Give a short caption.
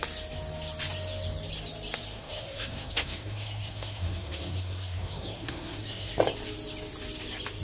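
Leaves and twigs of a green oleaster tree rustling, with scattered sharp snaps as fruit is pulled from the branches. Chickens cluck and cheep in the background.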